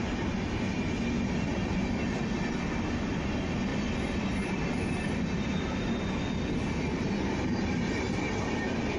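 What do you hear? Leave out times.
Orange-and-grey LHB passenger coaches of a departing express rolling past close by, a steady rumble and clatter of wheels on the rails.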